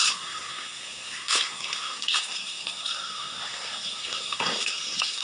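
Hot oil sizzling in a pan with mustard seeds, cumin, chana dal and urad dal frying in it for a tempering, with a few sharp pops scattered through.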